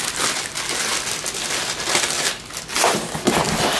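A clear plastic packaging bag crinkling and rustling as it is handled, with one sharp crack about three seconds in. Near the end, a cardboard box is handled.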